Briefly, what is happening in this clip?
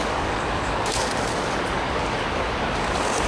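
Forest ambience: a steady rushing background noise.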